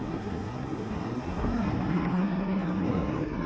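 Street traffic noise, with a large motor vehicle's engine humming close by from about one and a half seconds in.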